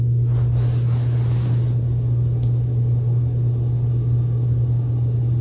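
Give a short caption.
A steady low hum that starts abruptly and holds unchanged.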